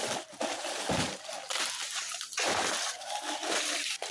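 Large banana leaves rustling and crackling as they are handled and laid down, with several louder crunches.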